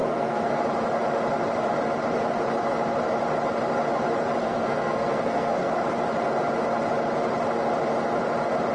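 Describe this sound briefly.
Milling machine running steadily with a boring bar in its spindle, set up for boring the port bowls of a Cummins 5.9 cylinder head: an even mechanical hum with several steady tones that does not change.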